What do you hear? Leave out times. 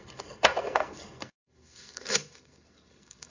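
Hands pressing and squeezing slime, including foam-bead crunchy slime, making steady crinkling and crackling with many small pops.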